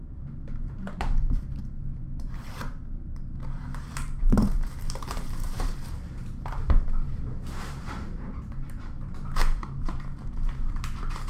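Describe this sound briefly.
Hockey card packs being torn open and the cards handled: crinkling and ripping wrappers.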